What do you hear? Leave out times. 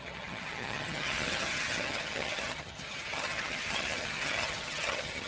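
Model train (diesel locomotive pulling container well cars) running past close by.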